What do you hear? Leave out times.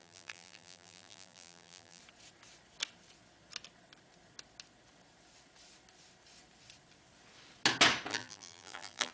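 Small scattered metal clicks and taps of a bolt being threaded by hand through the choke mount on a motorcycle's air cleaner housing.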